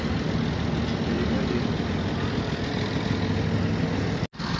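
Engine idling steadily.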